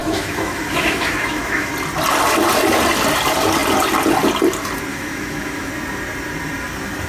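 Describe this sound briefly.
ProFlo toilet flushing.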